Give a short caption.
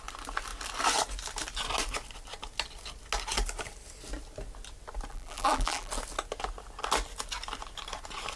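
Clear plastic wrapping on a 2016 Topps Triple Threads baseball card pack crinkling and tearing as it is peeled off by hand, in irregular bursts of rustling.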